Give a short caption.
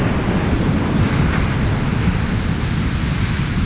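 Heavy ocean surf: big waves breaking, a continuous deep rush with wind, swelling into a louder hiss a few times as waves crash.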